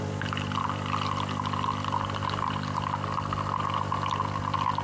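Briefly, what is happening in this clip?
Espresso machine dispensing coffee into a cup: a steady machine hum with the hiss and splash of two streams pouring.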